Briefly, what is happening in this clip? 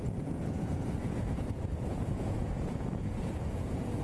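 Yamaha MT-07's parallel-twin engine pulling steadily at highway speed, around 145 km/h, under heavy wind rush on the microphone.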